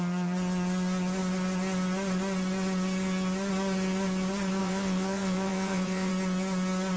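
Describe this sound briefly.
Race car engine heard from inside the cockpit, running hard at high revs with its pitch climbing slowly.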